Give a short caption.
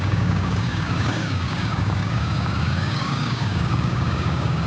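Motorcycle engine running steadily while riding along a rough village road, with road and wind noise.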